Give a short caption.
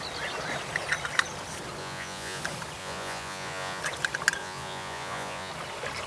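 European bee-eaters calling.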